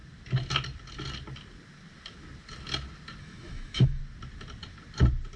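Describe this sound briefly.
Mini stepper being handled and set up: irregular clicks, rattles and knocks from its frame and resistance cords.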